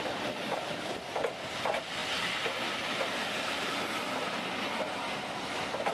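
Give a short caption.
Railway coaches rolling past close by, their wheels clicking over the rail joints in a steady rumble.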